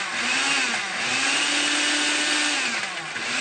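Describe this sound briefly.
Hamilton Beach smoothie blender's 650-watt motor running, crushing ice with a little water in its plastic jar.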